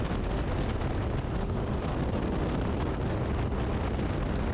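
Wind buffeting the microphone on an adventure motorcycle riding at highway speed, with the bike's engine and tyre noise underneath, steady throughout.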